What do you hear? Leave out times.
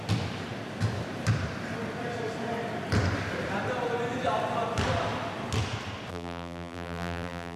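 A basketball bouncing and thudding on a wooden gym floor in an echoing hall, with irregular knocks through a game of play.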